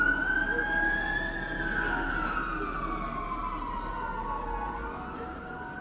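A slow, siren-like gliding tone with overtones: it rises for about a second and a half, falls for several seconds, and starts to rise again near the end, growing gradually fainter over faint steady background tones.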